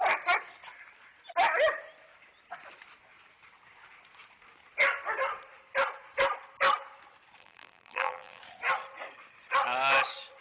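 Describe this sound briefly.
Dogs barking.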